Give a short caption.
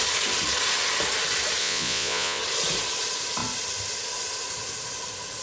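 Chunks of raw mutton sizzling loudly in hot oil with ginger-garlic in a stainless steel pot, just added and being browned. A wooden spatula stirs them, with occasional knocks against the pot.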